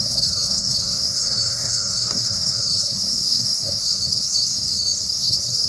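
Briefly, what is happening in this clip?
Field insects chirping steadily in a high, rapidly pulsing trill.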